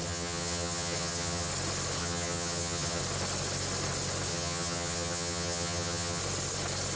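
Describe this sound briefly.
An engine running steadily at idle.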